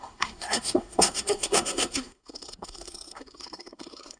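A small flat-bladed hand tool scraping the inside of a water pump motor's metal housing to clean out residue. There is a quick run of rasping strokes for about two seconds, then lighter, fainter scraping.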